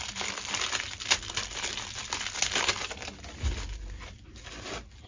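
Crinkling and rustling of the wrapping on an individually wrapped fashion-jewelry necklace as it is unwrapped by hand, made up of many quick crackles, dying away near the end.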